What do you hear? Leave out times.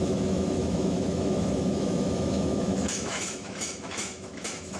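A forced-air propane forge burner, fed by a hair-dryer blower, runs with a steady loud rush.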